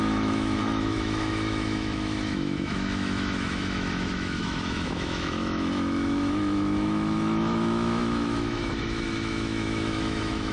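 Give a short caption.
Kawasaki KLX 300R dirt bike's single-cylinder four-stroke engine being ridden.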